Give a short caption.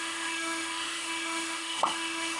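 Small DC gear motor running with a steady whine as it retracts the sliding sections of a cardboard telescopic boom.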